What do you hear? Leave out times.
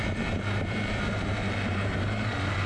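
A small 10-horsepower motorcycle engine running steadily under a heavy load while climbing a gravel track.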